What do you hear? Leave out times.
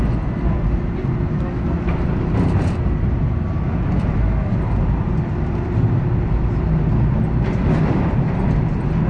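TTC H6 subway car running through a tunnel: a steady loud low rumble of wheels on rail.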